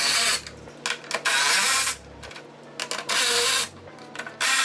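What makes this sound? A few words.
cordless ratchet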